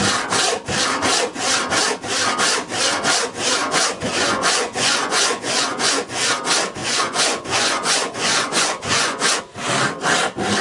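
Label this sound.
hand saw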